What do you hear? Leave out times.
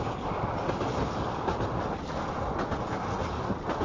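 Train running across a railway bridge, heard from aboard: a steady rumble and rattle of the coaches, with repeated clickety-clack of the wheels over the rails.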